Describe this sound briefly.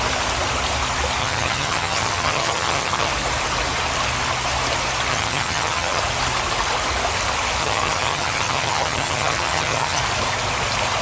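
Creek water running steadily, an even rushing wash with a low steady rumble beneath it.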